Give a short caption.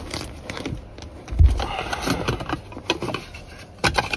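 Filter-housing wrench clicking and scraping as it is worked around a Pentair Big Blue water filter housing, tightening the housing to reseal a leak.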